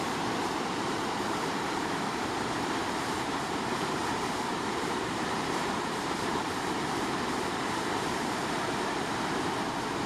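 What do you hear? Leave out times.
Reservoir inflow water gushing out of a concrete outlet channel into the lake, a loud, steady rush of churning whitewater.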